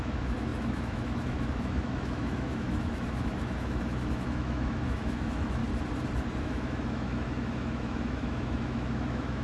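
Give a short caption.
Faber-Castell colour pencil shading on sketchbook paper, a faint scratching with a few small ticks, over a steady low background hum.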